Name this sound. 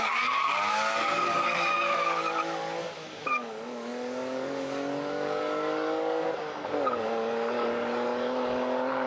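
race car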